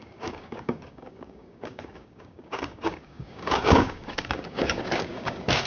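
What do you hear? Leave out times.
Plastic packing ties being worked back through the holes of a cardboard packaging tray with pliers.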